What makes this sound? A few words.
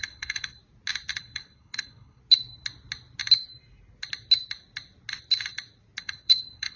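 ticking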